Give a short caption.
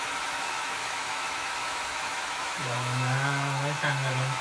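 Handheld hair dryer blowing steadily on wet hair, a continuous rush of air with a faint high whine.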